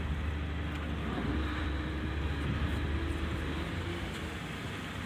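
Lifeboat's diesel engines running steadily at low speed, a deep rumble under an even hiss.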